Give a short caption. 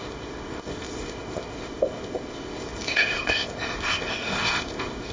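A spoon scraping and knocking against a stainless steel mixing bowl while guacamole is scooped out into a ceramic dish. There are a handful of sharp clinks.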